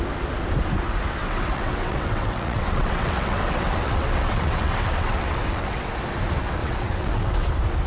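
Wind rushing over the microphone of a moving bike-mounted or handheld camera: a steady low rumble with a hiss that swells about three to six seconds in.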